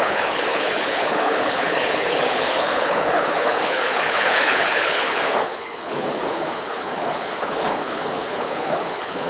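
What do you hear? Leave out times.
Vacuum cleaner running at maximum power in a test on hard floor and carpet, a steady suction noise with a faint high whine.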